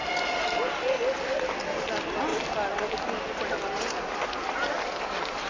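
Street ambience of several indistinct voices talking at once, with scattered short sharp clicks and knocks.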